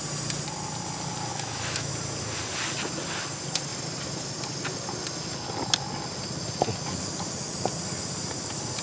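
Steady high-pitched insect chorus, with a few short sharp clicks scattered through it, the loudest about five and a half seconds in.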